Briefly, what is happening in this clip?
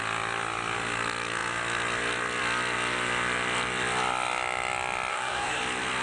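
Honda CG 150 Titan's single-cylinder four-stroke engine through a straight-through pipe with no muffler, running steadily as the bike is ridden. It is a loud racket.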